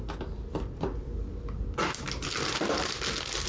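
Plastic bag crinkling as a new air filter is unwrapped by hand: scattered crackles at first, then dense, continuous crinkling from a little over halfway in.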